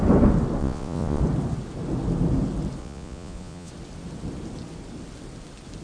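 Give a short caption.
Thunderstorm with steady rain hissing throughout.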